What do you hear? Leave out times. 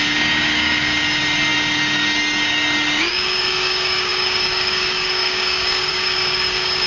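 Cordless drill running at high speed, drilling a pilot hole into an aluminum running-board tube.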